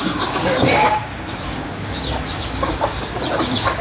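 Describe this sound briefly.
A flock of chickens feeding: hens clucking and chicks peeping throughout.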